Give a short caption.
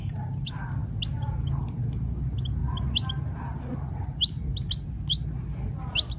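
Baby chicks peeping.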